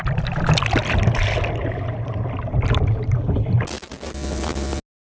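Kayak paddle splashing through choppy lake water, with a steady low rumble underneath. About four seconds in this gives way to a short, steady noise that cuts off suddenly about a second later.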